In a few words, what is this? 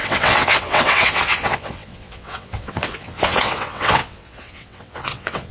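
paper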